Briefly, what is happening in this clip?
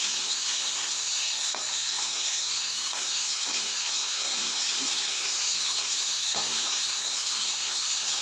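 Fish steaks shallow-frying in hot oil in a nonstick pan: a steady sizzle with scattered small crackles and pops.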